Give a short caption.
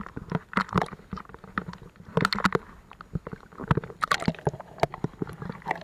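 Seawater splashing and gurgling around a camera bobbing at the surface, with irregular slaps and bubbling as it dips in and out of the water. A faint steady low hum runs underneath.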